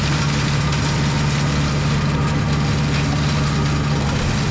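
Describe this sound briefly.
Small tractor engine running steadily under load while its mulcher shreds dense, years-old blackberry brambles.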